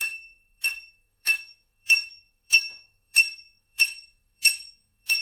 Sound effects > Other
Glass applause 30
glass, applause, wine-glass, single, FR-AV2, individual, clinging, XY, cling, indoor, stemware, NT5, Tascam, Rode, solo-crowd, person